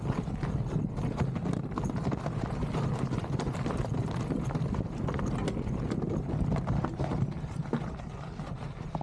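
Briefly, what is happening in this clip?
Polygon Siskiu mountain bike rolling fast over loose rock: the tyres crunch and knock over stones and the bike rattles, over a steady low rumble.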